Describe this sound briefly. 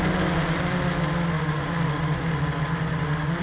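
Blade 350 QX quadcopter's four electric motors and propellers buzzing steadily in flight, heard close up from a camera mounted on the drone itself. The pitch wavers up and down as the motors change speed to steer.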